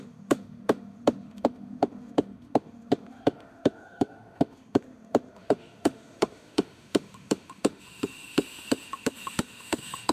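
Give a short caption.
Sugar palm male flower stalk being beaten gently with a mallet.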